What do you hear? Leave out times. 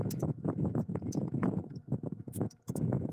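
Close-up crunching and chewing of raw green mango slices, a dense run of short crisp crunches.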